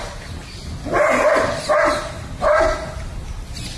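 Three short, loud animal calls, evenly spaced about three-quarters of a second apart, over a faint steady background.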